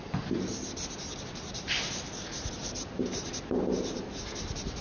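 Dry-erase marker writing on a whiteboard: short scratchy, squeaky strokes with a few light taps of the marker on the board.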